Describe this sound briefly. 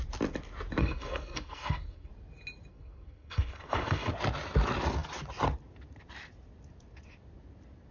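Unboxing a metal engine model kit.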